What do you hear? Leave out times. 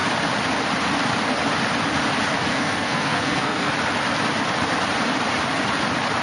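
Water pouring and splashing down the stepped pools of a concrete fish ladder: a steady, loud rush that does not change.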